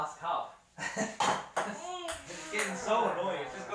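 Men's voices, with a single sharp click about one and a half seconds in: a ping-pong ball striking the table or a plastic cup.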